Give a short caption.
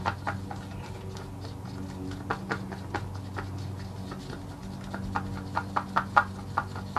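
Two-part epoxy being stirred in a small cup: irregular light clicks and scrapes of the stirrer against the cup.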